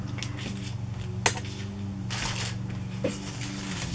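Fabric scraps being gathered and handled: soft rustling and light taps, with a sharp click about one and a half seconds in and a short burst of rustling a little after two seconds, over a steady low hum.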